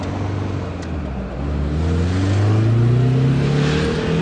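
Car engine and road noise heard from inside the moving car. About a third of the way in, the engine note starts to rise steadily as the car speeds up.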